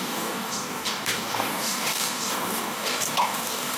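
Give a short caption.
Metal spoon stirring stinging nettle leaves and orange and lemon slices through liquid in a plastic bowl: wet sloshing and dripping with scattered light clicks.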